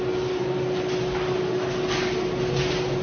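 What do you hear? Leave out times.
Whiteboard eraser wiping marker writing off a whiteboard in a few short scrubbing strokes, over a steady electrical hum.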